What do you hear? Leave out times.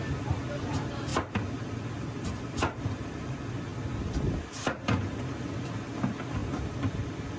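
Cleaver slicing through radish onto a plastic cutting board: irregular sharp knocks, some in quick runs of several strokes, over a steady low hum.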